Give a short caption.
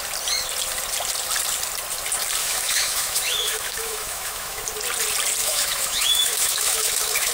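White domestic ducks quacking now and then while bathing in a pond, with water splashing throughout.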